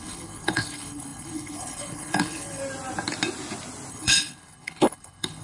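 A steel spoon clinking and scraping against a glass bowl while mixing a crumbly filling, in scattered light taps with one sharp, louder knock a little past halfway.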